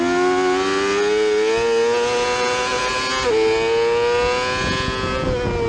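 Yamaha R6's inline-four engine revving high on track, pulling hard with its pitch rising, then snapping through an upshift about halfway through and climbing again. Near the end the tone levels off and jumps up sharply in a throttle blip as the rider shifts back down a gear.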